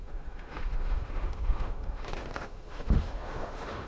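Scuffing, rustling and small knocks of a large fish being handled in a landing net inside a plastic kayak, with one dull thump about three seconds in.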